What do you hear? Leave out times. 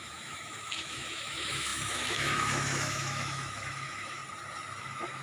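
Rainwater running and splashing across a flooded street.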